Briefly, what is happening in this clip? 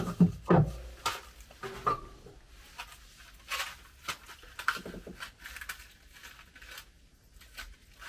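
Pieces of wood knocked and set down on a plank floor.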